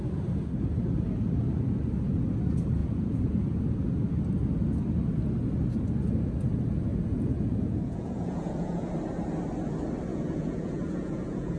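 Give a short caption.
Steady rumble of an Airbus A380 airliner's cabin in cruise flight, engine and airflow noise.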